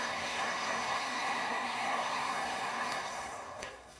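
Handheld heat gun blowing hot air over a freshly washed headlight lens to dry it, with a steady fan hum under the rush of air. About three seconds in it is switched off, and the hum falls in pitch as the fan spins down.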